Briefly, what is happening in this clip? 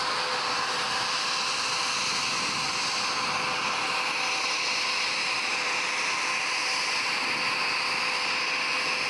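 Twin Rolls-Royce BR710 turbofans of a Bombardier Global Express business jet whining as it taxis.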